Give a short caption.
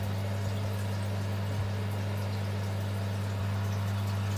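Newly fitted Vent-Axia bathroom extractor fan running with its grille cover on: a steady low motor hum over a soft rush of air, the sign that the installation works.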